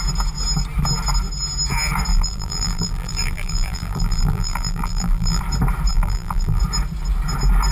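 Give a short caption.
Low rumbling and frequent knocks from a Laser 4000 sailing dinghy's hull and fittings as it is moved down the beach into shallow water.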